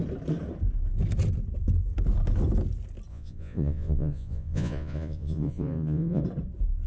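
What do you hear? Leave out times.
Rummaging through a plastic wheelie bin: bin bags rustling and glass bottles clinking and knocking as they are handled, many sharp knocks in a row, with indistinct voices now and then.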